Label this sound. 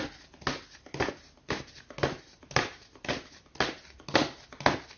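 card shuffling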